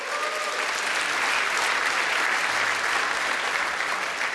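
Crowd applauding: many people clapping steadily, easing off slightly near the end.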